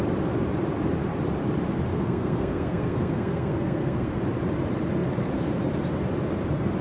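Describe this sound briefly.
Airliner cabin noise in flight: a steady low rumble and rush of engines and airflow heard from a passenger seat.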